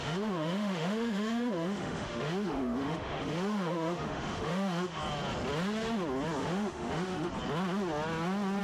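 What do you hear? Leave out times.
Motocross dirt bike engine heard close up, loud, its pitch repeatedly rising and dropping as the rider opens the throttle, shifts and backs off around the track.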